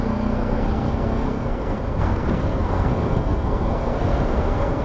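BMW G310 GS single-cylinder motorcycle engine running while riding, heard from the bike with wind rumble on the microphone. The engine note holds a steady pitch for about two seconds, then blurs into the rumble.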